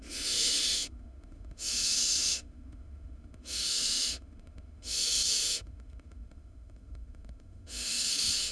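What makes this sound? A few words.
barn owl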